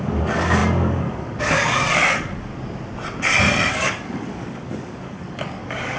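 Rubbing strokes by hand across the surface of an art panel: four separate scrapes, the two loudest about one and three seconds in, each lasting under a second.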